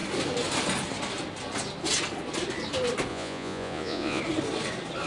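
A flock of pigeons cooing, with scattered short clicks among them, as they crowd in to eat scattered feed.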